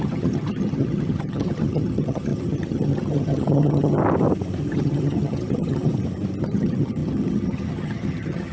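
Boat motor running steadily at low speed with a low hum, under water and wind noise; a brief louder whoosh about three and a half seconds in.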